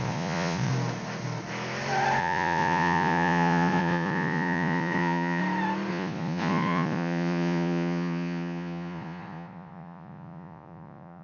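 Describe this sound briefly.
Car engine revving, its pitch rising and falling.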